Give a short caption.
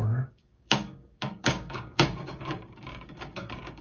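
Screwdriver taking out the small Phillips screws that hold a desktop motherboard in its steel chassis: several runs of rapid clicking and scraping as it turns.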